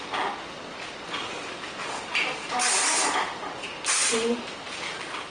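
Medium-hold aerosol hairspray sprayed onto the hair in two short hissing bursts, about two and a half and three and a half seconds in.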